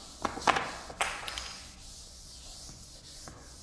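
Chalkboard being wiped with an eraser: a few sharp, loud strokes and knocks against the board in the first second and a half, one with a short ring, then quieter steady rubbing.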